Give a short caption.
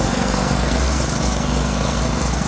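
Motorized sugarcane juicer running steadily, its rollers crushing sugarcane stalks as they are fed through, with a constant low mechanical hum.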